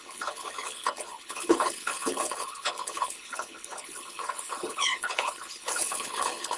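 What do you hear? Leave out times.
Pakoras deep-frying in hot oil in a karahi, a faint, steady crackle and sizzle, with a few louder ticks as a wooden spatula turns them.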